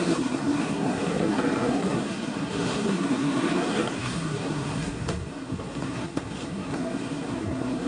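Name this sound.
race car engines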